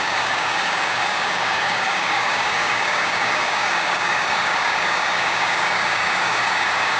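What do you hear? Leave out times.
Handheld heat gun running steadily, its fan and element blowing a continuous rush of hot air with a faint high whine, shrinking heat-shrink tubing onto a coax connector.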